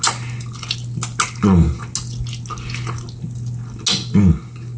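Close-up wet eating sounds from pig feet being chewed and sucked off the bone: scattered sharp lip-smacking clicks, with two short low murmurs, one about one and a half seconds in and one near the end.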